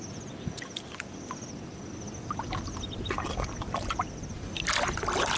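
Shallow seawater sloshing and splashing around rubber boots and a hand groping in the seabed, with a few small sharp clicks. The splashing grows louder about four and a half seconds in as a boot steps through the water.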